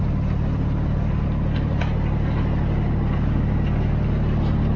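Inboard engine of a motorized outrigger boat (bangka) running steadily under way, a constant low hum with a light hiss of water and wind over it.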